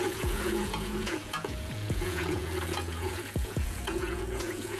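Sliced onions frying and sizzling in hot ghee in an aluminium stockpot, stirred with a steel ladle that clinks against the pot several times, over a steady low hum.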